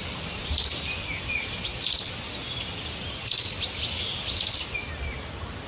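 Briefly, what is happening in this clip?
Birds chirping and calling in a series of separate passages: first a run of quick falling chirps.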